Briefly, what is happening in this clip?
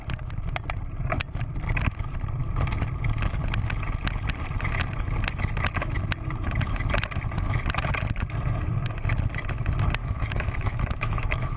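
Motorcycle ridden along a rough dirt track: a steady engine and wind rumble, broken by frequent sharp clicks and rattles as it jolts over bumps.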